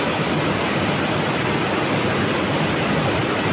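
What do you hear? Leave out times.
Steady rush of a shallow river flowing over rocks and a stone weir.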